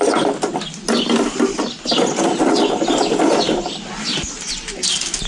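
Plastic bio balls clattering in short bursts as handfuls are dropped into a glass sump filter box, with small birds chirping in the background.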